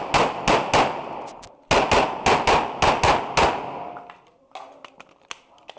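Semi-automatic pistol fired rapidly in two strings, about four shots and then about seven, roughly a third of a second apart, each shot with a short ringing tail. Fainter clicks and taps follow near the end.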